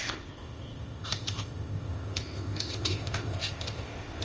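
Steel spoon scraping mashed beetroot and potato off a wire potato masher over a non-stick pan. It makes a string of short metal-on-metal clinks and scrapes from about a second in, over a low steady hum.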